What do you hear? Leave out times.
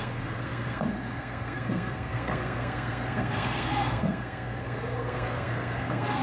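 Industrial machinery running.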